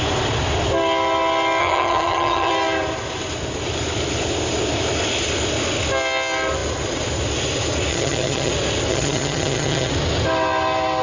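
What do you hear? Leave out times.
Approaching BNSF freight train led by two GE C44-9W (Dash 9) diesel locomotives: a steady engine rumble that grows louder, and the locomotive horn sounding long, long, short, long, the grade-crossing signal.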